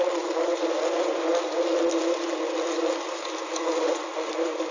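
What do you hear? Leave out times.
Many wasps buzzing inside a plastic wasp trap, picked up through a contact microphone clipped to the trap's lid: a dense, steady hum of overlapping wingbeats, with occasional faint ticks.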